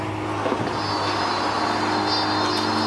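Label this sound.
demolition machine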